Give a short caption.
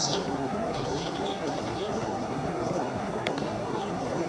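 Outdoor ambience: small birds chirp in short high notes now and then over a steady background hum.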